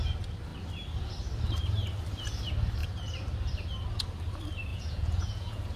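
Small birds chirping: short, high, falling chirps repeating a few times a second over a steady low rumble, with one sharp click about three and a half seconds in.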